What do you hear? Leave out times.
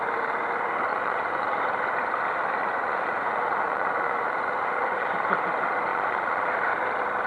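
Small outboard motor on an inflatable boat running steadily and faintly, a constant engine drone with a steady whine over it.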